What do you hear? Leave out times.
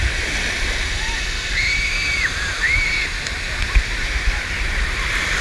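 Small ocean waves breaking and washing up on a sandy beach, a steady rushing hiss with wind rumble on the microphone.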